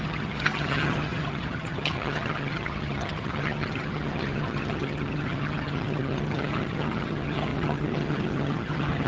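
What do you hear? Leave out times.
Distant Air Tractor AT-802 Fire Boss turboprop droning steadily as the floatplane approaches head-on, mixed with wind noise on the microphone.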